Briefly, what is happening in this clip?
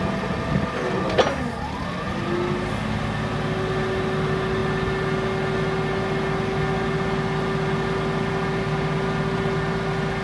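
Yale 6300 lb propane forklift's engine running at a steady speed.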